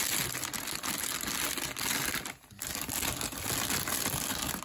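Thin clear plastic packaging bags crinkling and crackling as they are handled, with a brief lull about two and a half seconds in.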